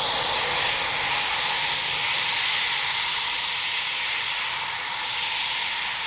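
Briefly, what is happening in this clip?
Eurofighter Typhoon's twin EJ200 turbofans running at low taxi power: a steady high-pitched jet whine over a continuous rushing noise.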